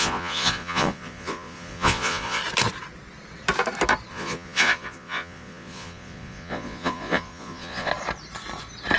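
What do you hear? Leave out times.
Irregular clicks, knocks and rustling from a hanging camp lamp and its cone-shaped shade being unpacked and handled.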